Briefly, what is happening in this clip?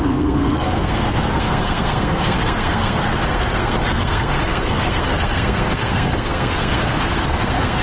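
Royal Enfield 450 single-cylinder motorcycle engine revving up and down while riding, under heavy wind noise on the helmet camera's microphone.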